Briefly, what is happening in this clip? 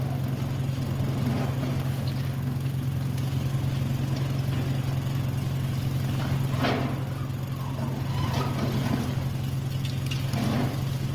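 Caterpillar high-reach demolition excavator running with a steady low engine drone, with several crunches as its jaw breaks concrete at the top of the tower block.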